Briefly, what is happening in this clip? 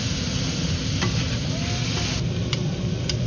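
Gopchang (pork tripe) and vegetables sizzling loudly on a hot flat griddle, liquid bubbling and steaming on the plate.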